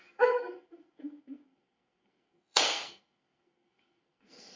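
A small dog gives a single short, sharp bark about three seconds in.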